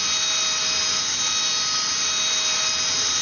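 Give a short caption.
CNC spindle running at high speed with a small end mill milling a circular pocket in a brass plate: a steady whine over a high hiss of cutting.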